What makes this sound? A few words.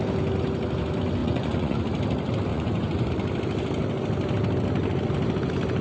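boat engine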